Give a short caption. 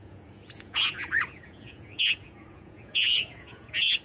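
Red-vented bulbuls calling.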